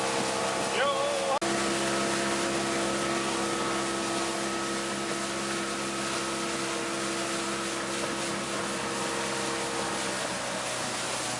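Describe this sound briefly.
A small fishing boat's engine running at a steady cruising speed under way, with wind and water rushing past.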